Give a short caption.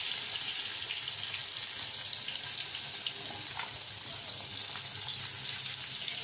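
Bhola fish frying in hot mustard oil in a kadai.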